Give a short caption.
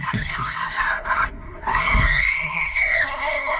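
Passengers screaming in fright inside a car: a string of high-pitched screams.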